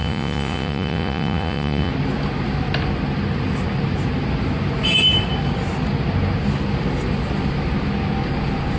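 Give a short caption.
Steady low background rumble, with a few brief high-pitched squeaks of a marker tip dragging on the drawing surface.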